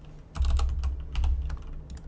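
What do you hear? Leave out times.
Computer keyboard typing in a few short runs of keystrokes, with a faint steady low hum underneath.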